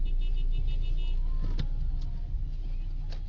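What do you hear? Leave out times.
Car cabin noise on a dashcam recording: steady engine and road rumble.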